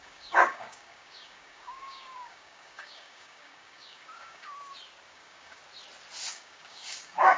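A dog barking: one bark under half a second in and two quick barks near the end. A small bird chirps repeatedly in the background.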